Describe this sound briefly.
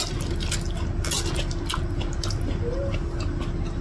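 Metal spoon clinking and scraping against an enamel plate as noodles are scooped up, in short irregular clicks.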